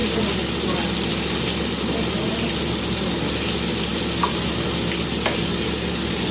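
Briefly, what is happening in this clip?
Catfish fillet searing in oil in a cast-iron skillet: a steady sizzle with an occasional small pop.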